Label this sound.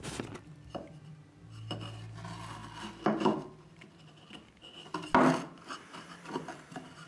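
router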